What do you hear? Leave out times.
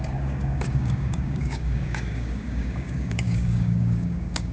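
Spoon and cutlery clinking against plates and bowls in scattered sharp clicks.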